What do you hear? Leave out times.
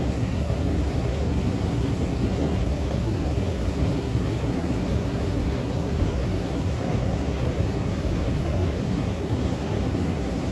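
Steady roar of Niagara Falls and its river rapids: an even, unbroken rush of water.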